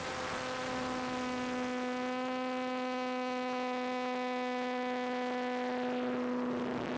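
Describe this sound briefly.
Electric motor and propeller of a ParkZone T-28 Trojan RC plane, heard from a camera on board: a steady high whine under power. A few times the whine weakens briefly and a rush of air noise swells.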